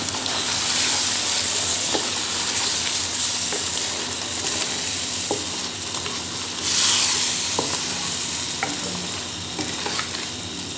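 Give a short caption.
Mutton gravy sizzling in a metal pan over high heat while a wooden spoon stirs in freshly added yogurt, with steady frying hiss and scattered light scrapes and taps of the spoon against the pan.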